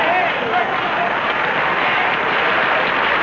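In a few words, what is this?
audience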